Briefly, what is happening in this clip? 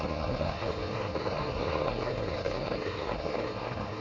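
Yamaha F1ZR's single-cylinder two-stroke engine running steadily while the motorcycle is ridden along, heard from on the bike.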